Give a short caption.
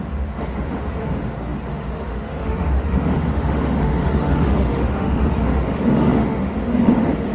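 Keisei 3100-series electric train running, heard from the front cab.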